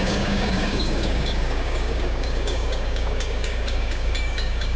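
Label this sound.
freight train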